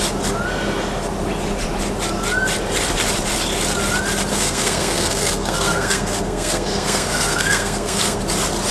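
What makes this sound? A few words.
koel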